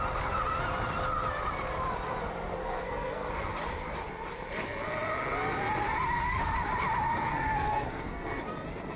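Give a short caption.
Stark Varg electric dirt bike's motor whining, its pitch rising and falling as the throttle is opened and closed. Underneath runs a constant rough rumble and rattle from the bike and tyres on a rutted dirt trail.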